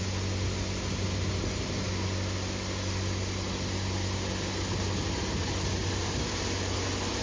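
A tractor-driven Avtar multicrop thresher with a 42-inch drum running under load as mustard stalks are fed into it: a steady low hum under an even whirring noise.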